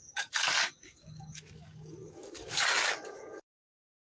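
Metal shovel blade scraping into loose soil and manure as it is scooped: two short scrapes about two seconds apart. The sound cuts off abruptly shortly before the end.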